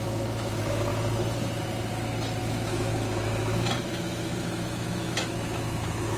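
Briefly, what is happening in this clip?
Diesel engine of a JCB 3DX backhoe loader running steadily under load as it digs and dumps soil, with a few sharp knocks as the bucket works and soil drops into the tractor trolley.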